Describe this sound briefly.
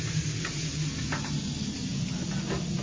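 Beef burger patties sizzling on a flat-top griddle as they are pressed flat with spatulas.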